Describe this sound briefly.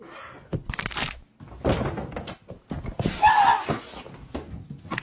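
A string of knocks and clicks from a door and its latch being handled in a small room, after a moment of silence.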